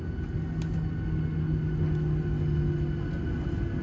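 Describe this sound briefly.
Cabin noise of a Boeing 737-800 rolling down the runway after touchdown: a steady, loud rumble of wheels and engines, with an engine hum that shifts in pitch. A few faint clicks come through now and then.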